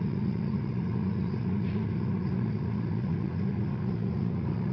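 A steady, unchanging low mechanical hum, like a motor or appliance running in the background.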